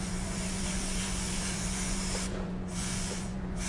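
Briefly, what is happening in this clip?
Aerosol chain lube spraying onto a motorcycle's drive chain to lubricate it after cleaning. It is a long continuous hiss.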